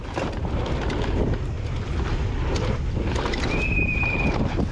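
Wind buffeting the microphone over a dense run of rattles and knocks, as from a downhill mountain bike running over a rough track. A brief high squeal holds steady for about a second, about four seconds in.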